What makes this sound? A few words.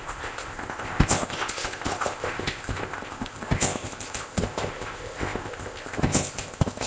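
clicking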